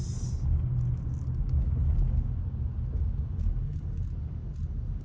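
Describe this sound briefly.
Low, steady rumble of a car moving slowly in traffic, heard from inside the cabin.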